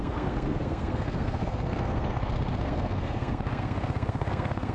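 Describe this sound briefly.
Royal Enfield motorcycle engine running steadily at road speed, its exhaust heard close to the microphone.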